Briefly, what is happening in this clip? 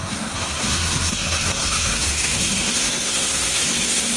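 Makita cordless hammer drill in hammer mode boring through brick mortar with a masonry bit. It starts softly.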